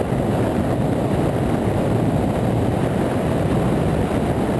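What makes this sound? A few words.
ultralight aircraft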